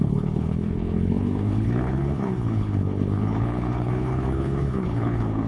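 Modified Honda CB single-cylinder four-stroke motorcycle engine (long 70 mm stroke, 65 mm piston) accelerating hard. The revs climb, drop sharply at an upshift about two seconds in, climb again, and drop at a second upshift about four and a half seconds in.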